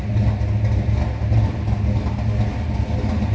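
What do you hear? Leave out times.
1961 Chevrolet Bel Air's 348 V8, with aluminum 409 heads and dual four-barrel carburetors, idling steadily.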